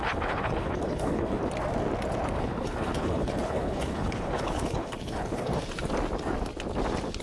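Long-track speed-skate blades clicking and scraping on the ice as a group of skaters strokes along, a quick uneven clatter of strokes over steady wind rumble on the microphone.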